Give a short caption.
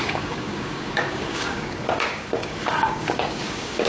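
Wooden spatula scraping and knocking against a metal wok as chicken pieces are stirred.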